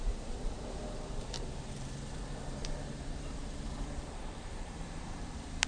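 A steady low motor hum, with rumbling wind on the microphone at the start and a few faint clicks.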